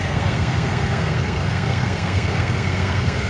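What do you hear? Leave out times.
Claas Arion 440 tractor's 4.5-litre four-cylinder diesel engine running steadily as the tractor moves slowly.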